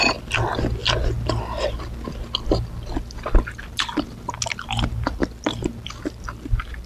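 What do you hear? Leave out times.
A person slurping and chewing Indomie instant noodles close to the microphone.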